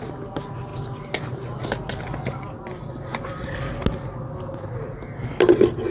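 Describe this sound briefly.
Hands pressing down risen yeast dough in a plastic bowl.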